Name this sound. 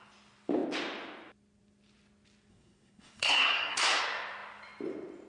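baseball bat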